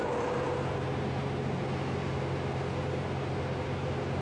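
Steady low hum of an idling diesel engine, over even outdoor background noise.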